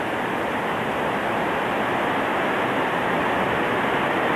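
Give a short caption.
Steady, even rushing background noise with nothing standing out from it.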